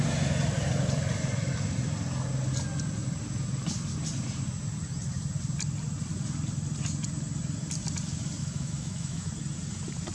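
Low steady rumble of a motor vehicle's engine, slowly fading.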